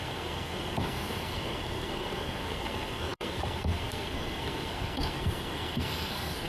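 Scattered short, sharp clicks of computer input devices as someone works at a desk, about seven of them, most in the second half. A faint steady high whine sits underneath.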